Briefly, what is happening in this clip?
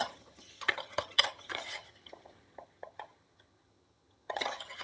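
Plastic casing of a battery-powered self-spinning toy being handled and pulled apart by hand: irregular clusters of clicks, scrapes and rattles.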